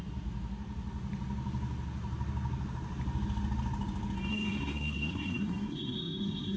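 A motor vehicle's engine running close by: a low rumble that starts suddenly, grows louder toward the middle and fades near the end.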